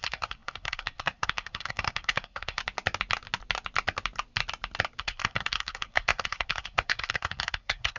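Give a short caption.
Fast, continuous typing on a Redragon K617 keyboard with lubed Ajazz Douyu switches and Cherry-profile ABS keycaps.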